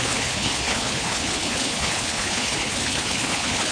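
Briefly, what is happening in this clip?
Water pouring over a dam spillway and down rocky falls, a steady, even rush of falling water.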